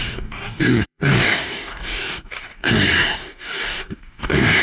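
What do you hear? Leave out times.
A man breathing hard while walking under load, carrying two 30 lb kettlebells.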